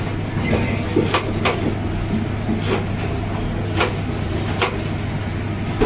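Kitchen knife chopping a pile of fresh coriander and mint leaves on a stainless steel counter: sharp, irregular chops about every half second to a second, over a steady low hum.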